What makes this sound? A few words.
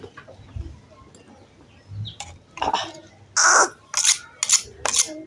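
knives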